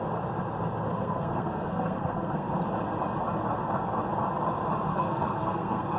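Steady low rumble of a distant CSX freight train rolling by, blended with the even hiss of falling rain.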